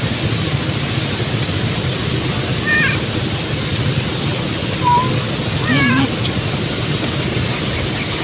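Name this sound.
cat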